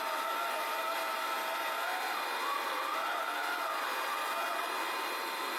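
A mobile bridge girder erecting machine running as it moves forward carrying a box girder: a steady mechanical whining drone whose pitch wavers slowly up and down.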